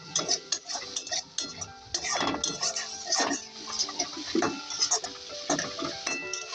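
Metal spatula scraping and clinking against a metal kadai in irregular strokes, stirring a mustard-and-green-chilli paste in hot oil to cook off its water.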